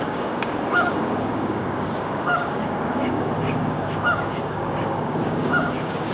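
Geese honking, several short calls about one every second and a half, over a low steady hum.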